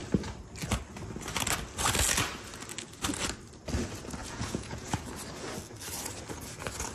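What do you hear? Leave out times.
A backpack and its packaging being handled: irregular rustling and crinkling with sharp knocks.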